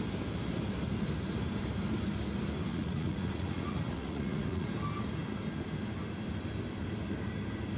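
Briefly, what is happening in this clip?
A long freight train of coal hopper cars rolling past, a steady rumble of steel wheels on the rails. Brief faint high squeaks come through now and then.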